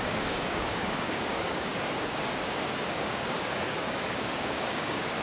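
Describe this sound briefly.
Lower Yosemite Fall: the steady, unbroken rush of falling water.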